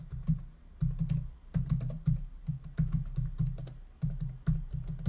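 Typing on a computer keyboard: quick runs of key clicks, each stroke with a dull thump, broken by short pauses.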